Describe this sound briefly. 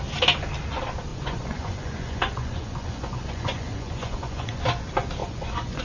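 Irregular faint clicks and small knocks from handling a Harley-Davidson fuel pump and filter assembly: its metal mounting plate, plastic parts and fuel hose knock and click as it is worked into the fuel tank.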